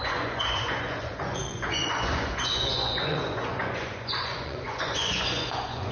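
Celluloid-style table tennis ball being struck back and forth in a rally: repeated sharp ticks of ball on bats and table, about two a second.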